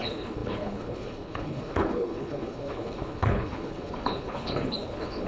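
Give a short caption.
Basketball bouncing on a concrete court.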